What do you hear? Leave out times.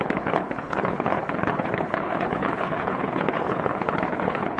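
Fireworks finale: a dense, continuous mass of crackling and popping from many shells bursting together, without letup.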